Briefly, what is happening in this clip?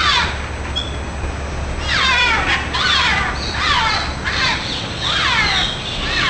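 Maroon-bellied conures giving a run of harsh calls, each one dropping in pitch, several overlapping.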